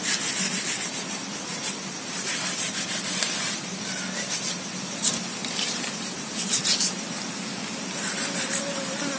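Hands rubbing and sliding small raw fish over a rough stone slab: irregular bursts of wet, scratchy scraping, several in a row, then pauses.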